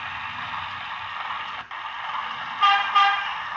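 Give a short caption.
DCC sound from a Bachmann OO gauge class 03 diesel shunter model running slowly.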